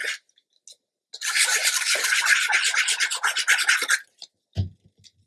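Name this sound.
glue bottle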